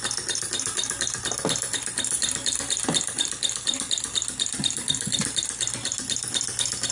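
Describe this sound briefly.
Small Stirling hot-air beam engine running, its moving parts and belt drive making a faint, rapid, regular ticking.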